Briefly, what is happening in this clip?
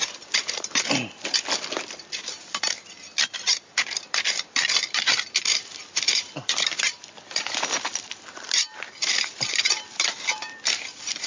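A small hand digging tool scraping and striking dry, stony soil and rocks.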